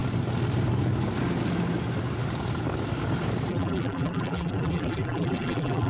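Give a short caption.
Class 37 diesel-electric locomotive's English Electric V12 engine running steadily under power just ahead, pulling the train up the gradient. A thin, steady high whistle from the turbochargers sits over the engine note, and wheel and rail noise runs beneath it.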